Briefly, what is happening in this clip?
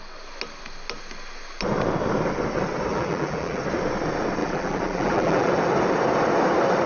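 A few sharp clicks.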